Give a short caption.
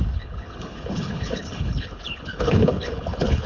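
Maruti Gypsy 4x4 crawling slowly over rock slabs, its engine running at low revs with uneven rumbling from the wheels on stone.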